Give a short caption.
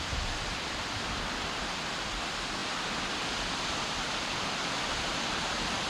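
Wind and small waves on a shore: a steady rushing noise.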